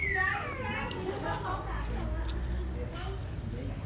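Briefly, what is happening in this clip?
A few sharp snips of hand pruning shears cutting twigs on a bonsai fig.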